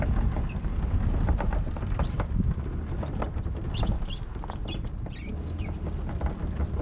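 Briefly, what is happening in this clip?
Car engine running at low speed as it tows a wheeled engine hoist loaded with a hanging engine block over rough ground, with rattling and clanking from the hoist and chain.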